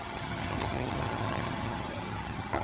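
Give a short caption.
Wood lathe parting off a small ironbark hollow form: a thin parting tool scrapes into the spinning foot with a loud, rasping cut.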